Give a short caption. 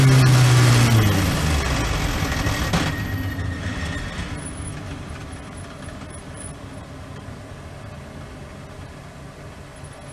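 In-car sound of a Porsche race car slowing down from about 90 mph. The engine note falls in pitch as the revs drop.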